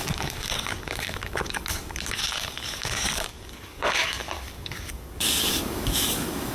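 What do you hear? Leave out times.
Clear plastic sticker packets crinkling and crackling as they are handled and opened.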